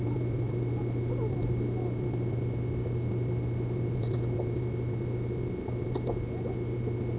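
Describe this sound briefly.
A steady low hum with thin high whines over it, unchanging throughout.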